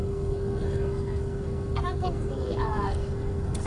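Steady low rumble of a bus's engine and road noise heard from inside the cabin, with a steady hum held on one note. A voice speaks briefly about two seconds in.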